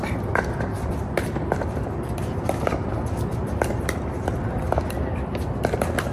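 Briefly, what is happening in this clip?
Pickleball paddles striking the hollow plastic ball on several courts at once.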